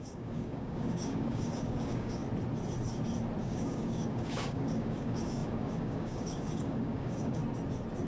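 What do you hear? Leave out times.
A marker writing on a whiteboard: faint, scratchy strokes over a low room hum.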